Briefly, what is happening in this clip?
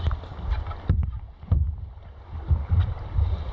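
Sea kayak rolling with the camera submerged.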